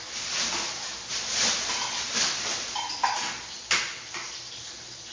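Metal spatula scraping and stirring food around a pan in repeated strokes, with two sharp clinks of metal on the pan about three and three and a half seconds in.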